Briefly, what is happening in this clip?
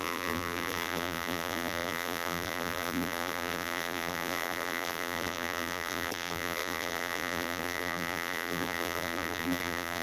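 Sentro hand-cranked circular knitting machine being turned, its plastic needles and crank clicking and clattering quietly and steadily as it knits.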